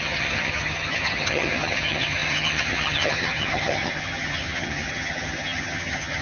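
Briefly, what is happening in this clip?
Koi pond water trickling steadily, with a few brief splashes from koi feeding at the surface.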